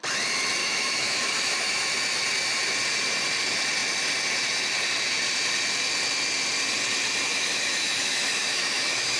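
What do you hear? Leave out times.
A run of irregular sharp clicks and knocks.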